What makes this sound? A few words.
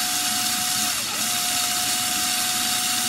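cordless drill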